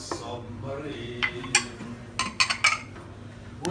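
Glasses clinking: a couple of sharp clinks about one and a half seconds in, then a quick run of several more around two and a half to three seconds, over low voices.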